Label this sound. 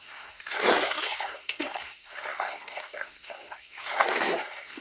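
water splashing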